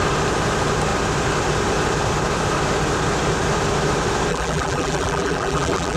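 Steady diesel engine rumble of idling semi-trucks, heard from inside a truck cab.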